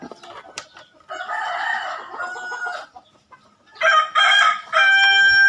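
A rooster crowing twice; the second crow is louder and ends on a long held note.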